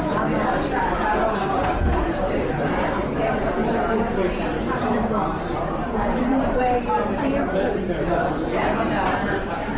A crowd of pensioners, like me, in the cafe on Southwold pier. My mics are covered in a fake fur windshield mistaken by one indignant lady as a dog in my bag. We all laughed about it. MixPre 3 with 2 x Bayer Lavaliers.